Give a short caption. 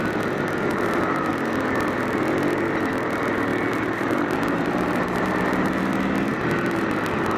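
Quad bike engine heard from the rider's seat while riding, its pitch rising and falling with the throttle.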